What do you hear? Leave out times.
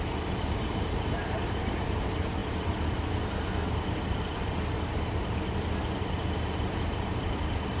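Engines of parked emergency vehicles idling, a steady low hum.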